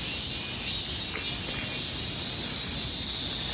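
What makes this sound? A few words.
cicada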